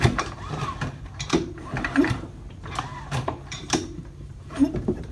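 Recoil starter cord of a Briggs & Stratton 175cc engine pulled several times with the spark plug wire off: the cord rasps and the engine turns over without firing, working the pressure washer pump's three pistons in and out.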